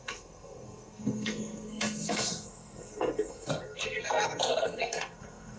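Case 580L backhoe digging stony soil: the steel bucket knocks and scrapes against rocks in a string of sharp clanks, busiest in the second half, over the steady hum of the machine running.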